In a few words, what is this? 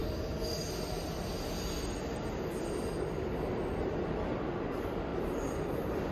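subway train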